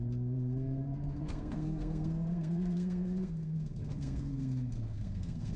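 Peugeot 206 RC Group A rally car's four-cylinder engine, heard from inside the cabin, revving steadily higher for about three and a half seconds. The revs then drop and keep falling away.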